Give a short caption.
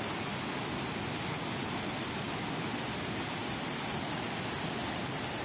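Overflow water from a reservoir spillway rushing and splashing down small waterfalls over rock ledges, flowing with great force. A steady, even rush of whitewater.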